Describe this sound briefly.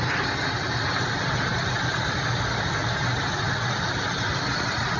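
Homemade magnet-and-flywheel machine, driven by a small 12 V electric motor, running: a steady low mechanical hum from the spinning flywheel and wheels, with a couple of short faint ticks.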